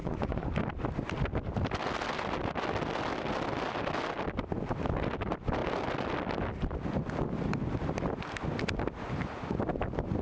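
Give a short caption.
Strong wind buffeting the microphone: a loud, continuous rushing rumble with gusty crackles.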